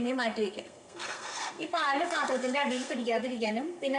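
A woman talking while a metal spoon stirs milk in a steel pan, with a scraping rustle about a second in and a single sharp clink of the spoon against the pan a little after two seconds.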